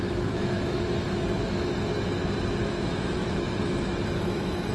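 A 3-ply flat mask-making machine running: a steady mechanical hum and whir with faint constant tones over it.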